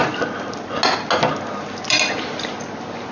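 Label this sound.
serving spoon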